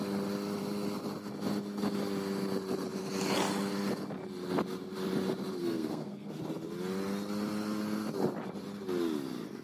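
Vehicle engine running while driving along a road, a steady hum over road and wind noise. About six seconds in its pitch drops and climbs back up, and it falls again near the end.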